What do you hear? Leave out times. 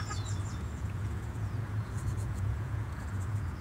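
Outdoor ambience of birds calling.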